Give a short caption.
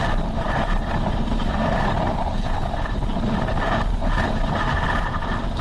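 Strong wind buffeting the microphone of an action camera mounted on a windsurf boom, mixed with the rush and splash of the board planing through choppy water.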